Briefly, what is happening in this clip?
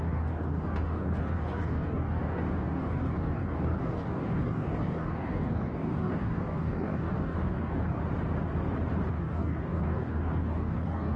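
Airbus A319 cabin noise in flight: a steady deep drone of the engines and airflow.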